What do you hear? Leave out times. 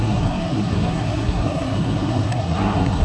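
Schindler traction elevator car travelling down between floors: a steady low rumble of the ride with a faint steady hum.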